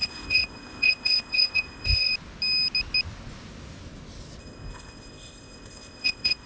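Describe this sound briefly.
Handheld metal-detector pinpointer beeping: short high beeps at one steady pitch, some quick and clipped, some held longer, in irregular clusters as it is probed in a hole in the sand, the beeps signalling metal near its tip.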